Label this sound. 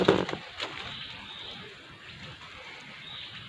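leaf rustle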